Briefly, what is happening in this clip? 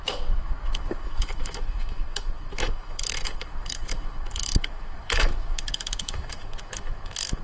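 Socket ratchet clicking as it backs out the 12 mm bolts holding the bypass valve to a top-mount intercooler: sharp clicks in short runs.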